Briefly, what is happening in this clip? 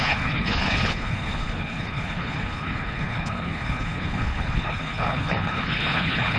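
F-35B fighter jet engines running at taxi power: a loud, steady jet rumble with a thin steady high whine over it.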